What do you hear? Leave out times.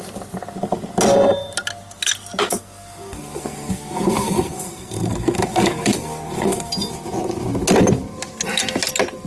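Irregular clicks, knocks and rattles of a metal tool and its fittings being handled and worked against a motorcycle's plastic top case.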